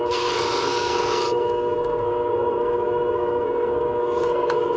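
Shear-sharpening machine's motor running with a steady hum while the tip of a beauty shear blade is ground against the spinning hone wheel, a harsh hiss for about the first second and a half. Then the hiss stops and the motor runs on alone, with a few light clicks as the shear in its clamp is handled.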